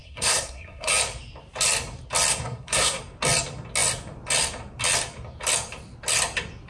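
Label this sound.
ratchet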